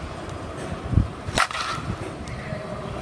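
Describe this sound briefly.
Baseball bat hitting pitched balls in batting practice.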